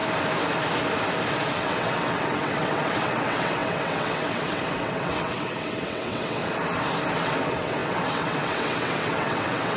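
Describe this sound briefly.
Vacuum cleaner running with a steady whine as its nozzle sucks up loose plastic diamond-painting drills from carpet.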